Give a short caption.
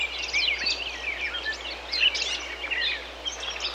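Many small birds chirping and twittering at once, a dense bed of short, overlapping high calls over a faint hiss.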